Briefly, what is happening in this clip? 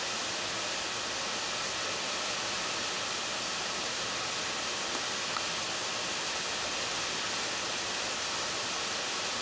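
Heavy rain falling as a steady, dense hiss.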